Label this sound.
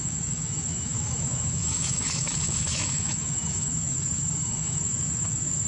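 insect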